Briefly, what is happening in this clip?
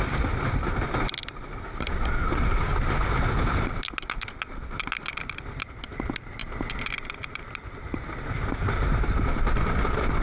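Wooden roller coaster train running at speed along its wooden track, a loud continuous rumble and rattle of the wheels.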